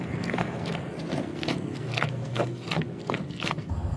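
Hands knocking and slapping on the round wooden lid of a burlap-wrapped clay matka, a quick uneven run of sharp wooden knocks of about three a second, with a faint steady low hum behind.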